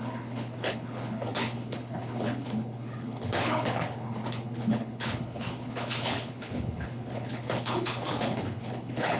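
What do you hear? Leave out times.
Scissors snipping and slicing through clear packing tape and cardboard, with scattered crackles and snips.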